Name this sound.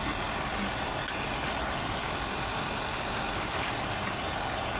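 metal tapping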